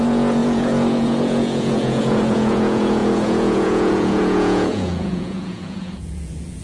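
Off-road 4x4's engine revving hard and held high for about five seconds while it ploughs through deep mud, then easing off and fading.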